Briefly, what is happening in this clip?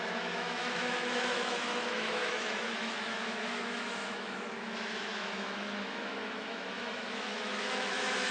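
Several short-track stock car engines running hard at racing speed, their pitch rising and falling together as the cars work the corners and straights.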